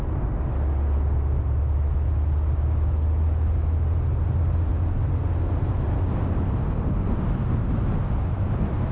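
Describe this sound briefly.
Car driving on a paved road: a steady low rumble of engine and tyres.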